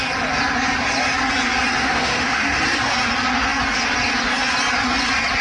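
A steady motor hum with an even hiss, and faint short high chirps over it.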